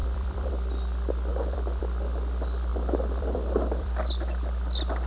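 Outdoor ambience of a steady high insect trill over a steady low hum, with scattered faint crackles and two short high chirps near the end.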